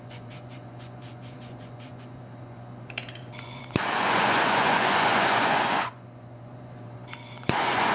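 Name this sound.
torch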